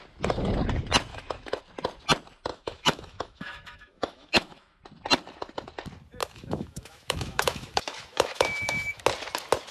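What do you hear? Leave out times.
Pistol shots fired fast in quick pairs and strings.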